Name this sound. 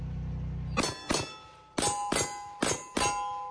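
pistol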